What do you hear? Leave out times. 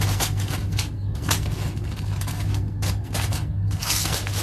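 Aluminium foil crinkling and crackling in quick irregular bursts as the foil cover of a baking pan is handled and peeled back, over a steady low hum.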